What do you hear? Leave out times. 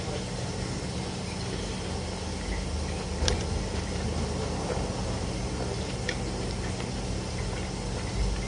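A man chewing a mouthful of burger close to the microphone, with a few faint wet mouth clicks, over a steady low hum.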